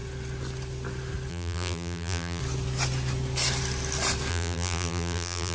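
A truck engine idling steadily, with scattered light clicks and crunches over it.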